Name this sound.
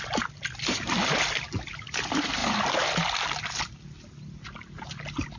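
water splash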